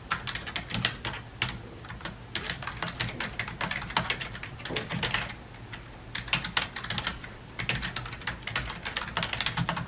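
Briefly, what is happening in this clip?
Typing on a Microsoft Wired Keyboard 600, its membrane keys giving quick runs of soft clicks with a few short pauses; a very quiet keyboard.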